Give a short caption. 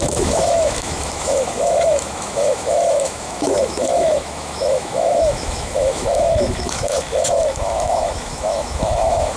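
Spotted dove cooing.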